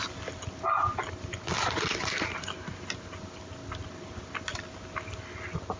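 A dog gives one short bark about half a second in, then paper rustles and crinkles briefly. After that come soft, scattered clicks of a person chewing with his mouth closed.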